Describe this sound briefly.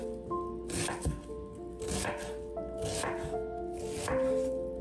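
Chef's knife dicing an onion on a bamboo cutting board.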